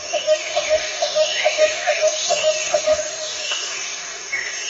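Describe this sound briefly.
Several birds calling over a faint background hiss, with strings of quick repeated short notes, high thin whistles and falling chirps.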